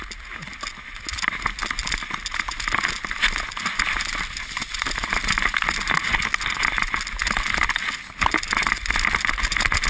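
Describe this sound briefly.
Mountain bike descending a rough downhill trail, heard from a camera mounted on the rider or bike: a continuous clatter of rattles and knocks from the bike over roots and dirt.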